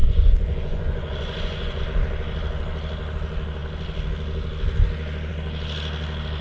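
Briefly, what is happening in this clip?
John Deere 8530's six-cylinder diesel engine working under load as it pulls a seven-furrow plough, a steady drone.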